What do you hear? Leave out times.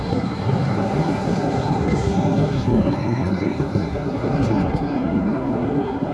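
NJ Transit Hudson-Bergen Light Rail car, a Kinki Sharyo low-floor tram, rolling past close by on curved street track: a steady rumble of wheels on rail.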